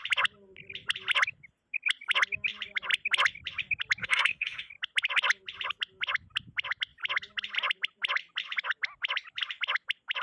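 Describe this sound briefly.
Recorded common quail calls played as a hunting lure: rapid, closely repeated chirping notes in quick runs.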